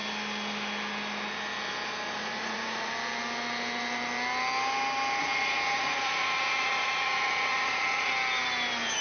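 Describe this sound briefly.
Dremel-type rotary tool grinding wood.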